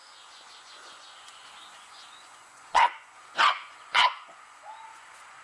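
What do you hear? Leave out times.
Samoyed puppies, nearly six weeks old, yapping in play.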